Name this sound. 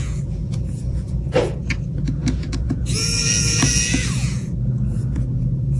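electric screwdriver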